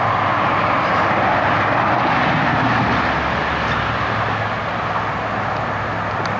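Steady rush of road traffic crossing a long highway bridge, swelling as a vehicle passes about one and a half to two and a half seconds in, then settling to an even hiss.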